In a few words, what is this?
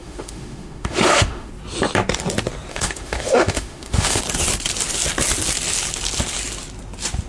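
plastic wrap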